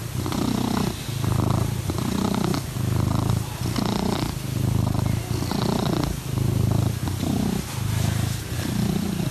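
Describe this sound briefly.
Tabby cat purring steadily while being stroked.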